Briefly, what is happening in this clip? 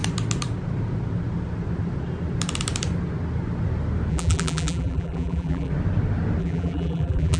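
Plastic twist-up lip crayons being handled, uncapped and twisted.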